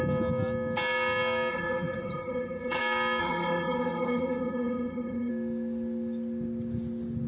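The Graz Clock Tower's bell striking: three strokes about two seconds apart, each leaving a long ringing hum that slowly fades after the last one.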